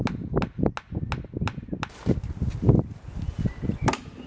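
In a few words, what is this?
wood chopping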